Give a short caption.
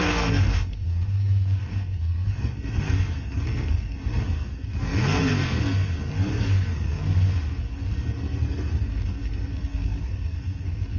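Holden VL Commodore drag car's engine heard from inside the cabin.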